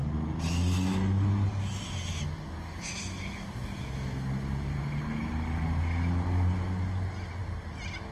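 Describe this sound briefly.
A vehicle engine passing.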